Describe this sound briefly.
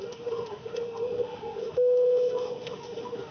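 Steady in-flight cabin hum of an Airbus A320.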